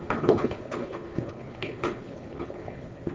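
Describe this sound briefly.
Peeled cassava chunks being moved by hand in a metal pot of water: irregular light knocks and wet splashing as the pieces hit each other and the pot.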